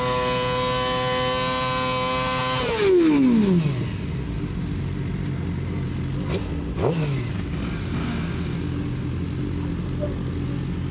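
Sport-bike engine held at steady high revs for about three seconds during a burnout, then falling back to idle. After that, motorcycles idle, with one short rev blip about seven seconds in.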